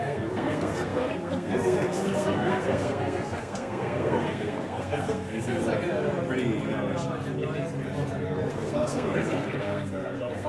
The Joinery, Arran Quay, Dublin, Ireland - The Sunken Hum Broadcast 160 - Crowd Chatter at the Hunters Moon All Dayer- 9 June 2013
Crowd Chatter between acts at the Hunters Moon All Dayer.
County Dublin, Leinster, Republic of Ireland